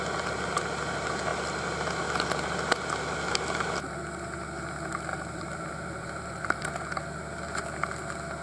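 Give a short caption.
Dive boat's engine running steadily under way, a constant hum under a rush of noise, with scattered sharp ticks.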